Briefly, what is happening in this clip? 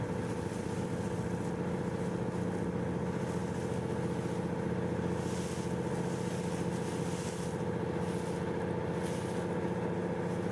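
Motorboat engine running at a steady speed, a constant hum with no change in pitch.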